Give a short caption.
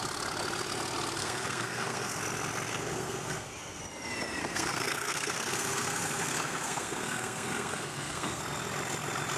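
Preserved British Rail diesel locomotive working hard under power, heard from an open window of the coach just behind it, with train running noise throughout.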